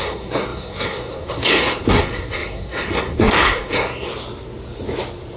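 A few scattered knocks and bumps from someone moving about a home, with sharper ones just under two seconds in, just after two seconds, and the loudest about three and a half seconds in.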